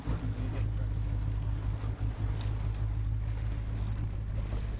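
Fishing boat's engine running with a steady low drone, with a few light knocks on the boat.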